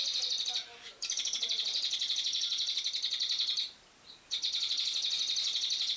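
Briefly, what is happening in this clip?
Lovebird singing its long 'ngekek' trill.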